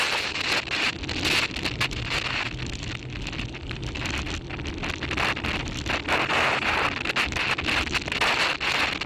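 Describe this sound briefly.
Heavy wind buffeting on the microphone of a camera riding on a bicycle descending a mountain road at speed, with frequent knocks and clicks from the ride.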